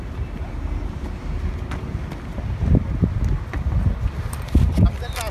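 Wind rumbling on the microphone, with a few dull thumps about two and a half seconds in and a louder cluster near the end.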